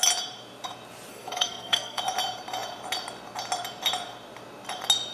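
Metal parts of a Panasonic meat grinder clinking and scraping as a part is pushed into the grinder head's metal housing: a series of short, ringing metallic clinks.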